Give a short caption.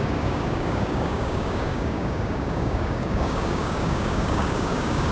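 Ocean surf breaking and washing against a rock ledge, with wind buffeting the microphone.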